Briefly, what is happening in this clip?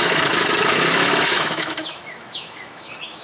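Johnson 25 hp outboard engine, cowling off, in a test barrel.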